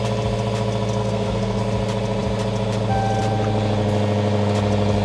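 2015 Dodge Challenger Hellcat's supercharged 6.2-litre HEMI V8 idling steadily, heard from inside the cabin.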